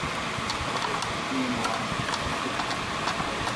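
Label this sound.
screwdriver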